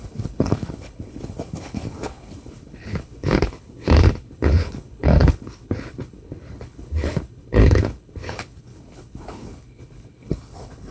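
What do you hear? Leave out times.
A hand stroking and pressing the soft vinyl of an inflated Intex elephant ride-on toy.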